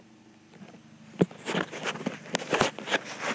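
Footsteps in grass with rustling handling noise from a hand-held phone. It is quiet for about the first second and a half, then comes a run of irregular crunches and clicks.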